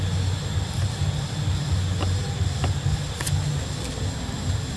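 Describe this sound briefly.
Steady outdoor ambience: a high, even insect drone with an uneven low rumble underneath and a few faint clicks.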